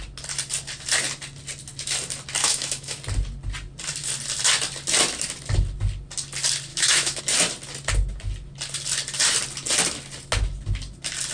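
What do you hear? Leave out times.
Foil wrappers of 2021 Bowman Hobby baseball card packs being torn open and crinkled by hand, with cards flicked and shuffled.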